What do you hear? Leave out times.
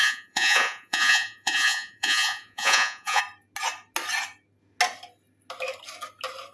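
A spoon scraping round a cooking pot as a tadka is stirred into boiled black chickpeas.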